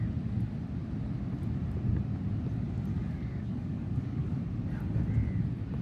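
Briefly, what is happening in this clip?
Wind buffeting the microphone: a steady, irregular low rumble.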